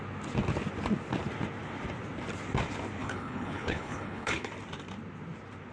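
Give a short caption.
Plastic DVD case being handled: a string of sharp clicks and snaps as the case is opened and the disc is worked off its centre hub.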